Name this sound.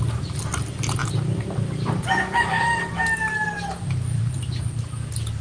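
rooster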